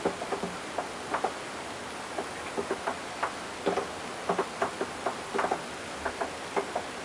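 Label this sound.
clicking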